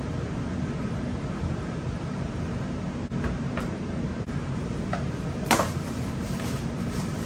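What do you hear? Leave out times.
Cardboard shipping crate and plastic packaging being handled: scattered knocks, scrapes and rustles.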